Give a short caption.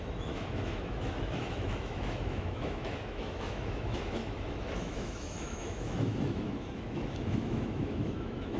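Kawasaki R211T subway car running between stations, heard from inside the car: a steady rumble of wheels and running gear with repeated clicks over the rail joints.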